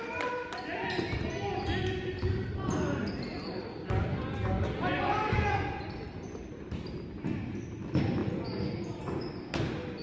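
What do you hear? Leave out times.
Basketball being dribbled on a hardwood gym floor, with repeated sharp bounces.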